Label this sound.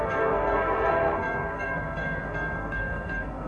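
crossing bell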